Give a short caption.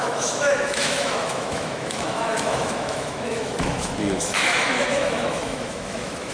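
Indistinct shouting from coaches and spectators around a full-contact bout.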